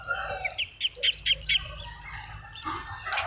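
A rooster crowing, its call ending about half a second in, followed by a quick run of about five short, high, rising peeps. A sharp click comes near the end.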